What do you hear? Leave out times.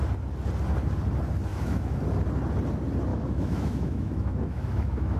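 Wind buffeting the microphone over the steady rush and splash of the bow wave along a small boat's hull as it moves through choppy water.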